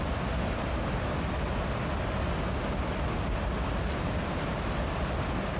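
Steady roar of Niagara Falls: an even, unbroken rush of falling water, heaviest in the low end.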